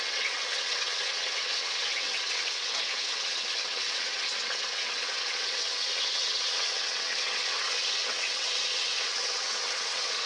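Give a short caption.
Thick-cut bacon frying in a cast iron pot, a loud, steady sizzle.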